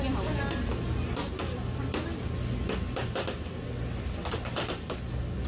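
Metal spatula tapping and scraping on a tray while fish cake paste is shaped, an irregular string of sharp clicks with a quick cluster near the end, over a steady low hum.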